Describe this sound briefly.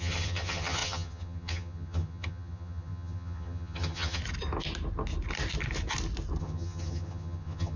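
Paper tea-bag sachets rustling and crinkling as they are picked up and handled, in two spells with a few sharp taps among them.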